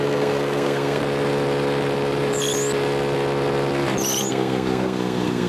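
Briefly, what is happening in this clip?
Motorcycle engine heard from on board while riding, its pitch dropping and rising several times as the rider changes gear and eases on and off the throttle, over a steady rush of wind.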